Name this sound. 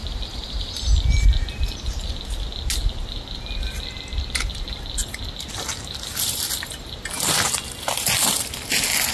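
rustling brush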